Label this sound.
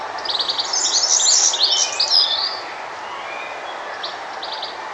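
songbird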